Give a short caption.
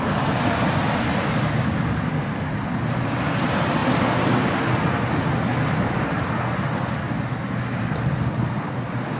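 Surf washing ashore.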